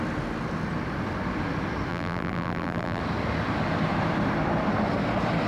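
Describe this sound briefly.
Steady rumble of an Airbus A380's jet engines at taxi power.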